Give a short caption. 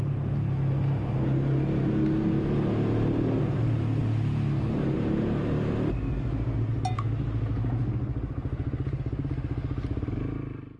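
Suzuki GSX-S125's single-cylinder four-stroke engine running under way, its note rising and falling with the throttle, over steady wind and road noise.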